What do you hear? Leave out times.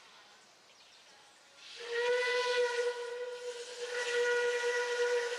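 Puffing Billy steam locomotive 12A departing.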